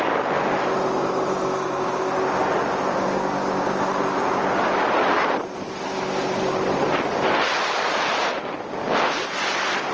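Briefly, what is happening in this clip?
Wind buffeting the microphone and rushing water as a Sea-Doo GTI SE 155 personal watercraft runs at speed over open sea.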